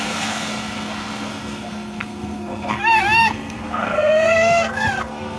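Young seals bleating on the beach over the wash of small waves: two short, loud cries that rise and fall, then a longer, lower cry about a second later.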